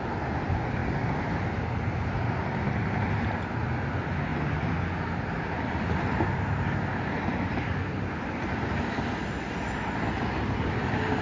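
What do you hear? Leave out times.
Road traffic: cars driving past on a street, a steady wash of engine and tyre noise.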